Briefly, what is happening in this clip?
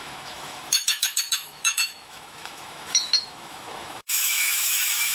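Small steel parts (nuts, washers and a wrench) clinking sharply against a steel vise, in a few quick clusters of ringing clinks.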